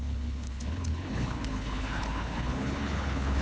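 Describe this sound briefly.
Snowmobile engine running while riding over packed snow.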